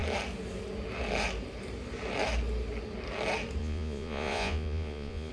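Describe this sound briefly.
A person chewing a mouthful of dry Maizena cornstarch.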